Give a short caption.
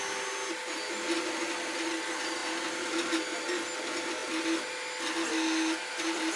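3D printer printing: its motors whine in short stretches that shift in pitch as the print head moves, over a steady hiss.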